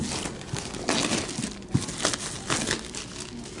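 Clear plastic wrap crinkling in irregular rustles as it is handled and pulled away from a trading-card box.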